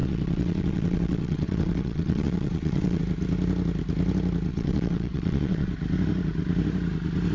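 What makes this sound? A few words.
motorcycle engine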